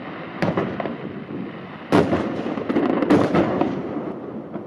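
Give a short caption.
Aerial firework shells bursting in quick succession.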